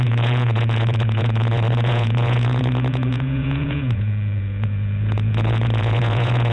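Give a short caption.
Motorcycle engine heard onboard while lapping a track, held at high revs.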